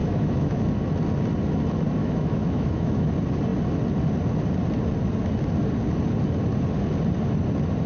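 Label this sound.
airplane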